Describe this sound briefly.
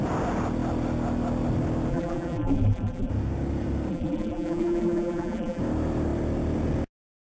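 ATV engine running loud and very close while being ridden, its pitch rising and falling with the throttle.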